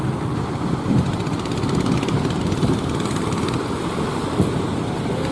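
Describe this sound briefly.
Outrigger fishing boat's engine running steadily as the boat moves through the surf, over the wash of waves.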